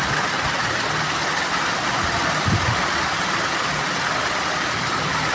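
Steady background noise with a few dull low knocks as hands grip and twist the stuck lid of a copper handi. The knocks come near the start and again about two and a half seconds in.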